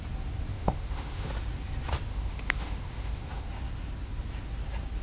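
Hands handling a cardboard watch box and its grey folded insert: a few short light clicks and taps about 0.5, 1.5 and 2.5 seconds in, with soft rustling over a steady low room rumble.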